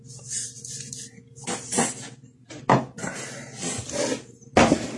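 Handling noise of a phone held close to the microphone: rubbing and scraping with sharp knocks about three seconds in and again near the end, over a faint steady hum.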